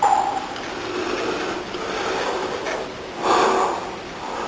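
A person breathing through the nose, with one short, louder sniff or breath about three and a half seconds in, over a faint steady hiss.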